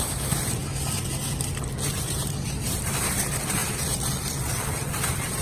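Rustling and crinkling as a hand in a thin plastic glove stirs coarse coco fiber and coco chunks through soilless potting mix, over a steady low hum.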